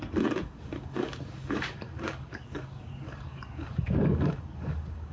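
A person biting and chewing a cluster of crunchy homemade baked oat granola: a series of irregular crisp crunches, with a louder one about four seconds in.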